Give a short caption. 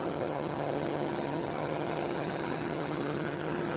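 Diesel engine of an old Ashok Leyland ten-wheel container truck pulling steadily up a ghat climb as it drives close past, with tyre noise on the asphalt.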